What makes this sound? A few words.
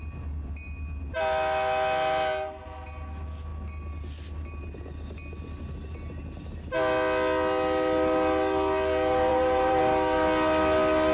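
train horn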